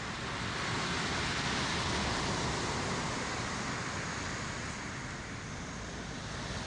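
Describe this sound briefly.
Sea waves breaking and washing up a sand-and-pebble beach.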